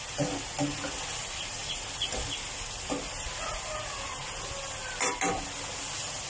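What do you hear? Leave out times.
Chicken breast pieces simmering and bubbling in water in a frying pan while a spatula stirs and scrapes them, with a few knocks of the spatula against the pan.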